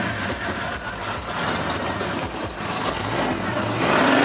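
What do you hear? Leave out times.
Twin-turbo Chevrolet Monte Carlo SS engine revving hard, its pitch climbing and falling again several times.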